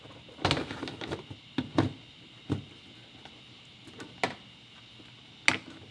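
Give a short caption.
A few scattered clicks and light knocks, about half a dozen, from hands handling wiring and plastic trim at a car's rear bumper.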